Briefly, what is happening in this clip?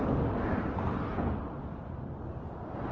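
Steady low rumbling background noise.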